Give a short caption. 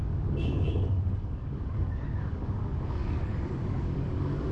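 Steady low rumble of a songthaew pickup's engine and tyre noise, heard from its open rear step while it drives.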